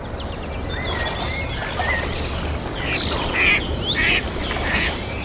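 Outdoor nature ambience of insects chirring steadily, with a short high note repeating about three times a second, and bird-like chirps over it. It fades in just after the start.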